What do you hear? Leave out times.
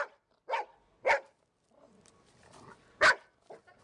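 Golden retriever barking over and over while confronting a snake.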